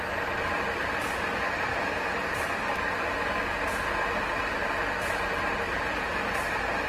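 Metal lathe running with a camshaft spinning in its chuck while the camshaft's thrust surface is turned down: a steady mechanical drone with a faint hum.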